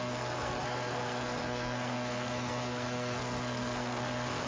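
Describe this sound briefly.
A model aircraft's motor and propeller running, heard from the onboard camera as a steady, loud whine with rushing air.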